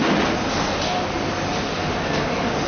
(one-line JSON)
{"title": "Mercado da Ribeira, São Paulo, Lisbon, Portugal - Mercado da Ribeira revisited", "date": "2008-01-03 09:27:00", "description": "Inside the Mercado da Ribeira.", "latitude": "38.71", "longitude": "-9.15", "altitude": "7", "timezone": "Europe/Lisbon"}